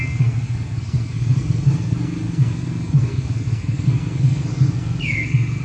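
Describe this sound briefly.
A motor engine running steadily, a low pulsing rumble throughout.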